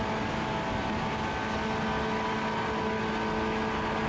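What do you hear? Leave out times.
JR 185 series electric train heard from inside its motor car, running at a steady speed: the MT54 DC traction motors and gearing give a growling hum made of several held tones over continuous wheel-on-rail noise.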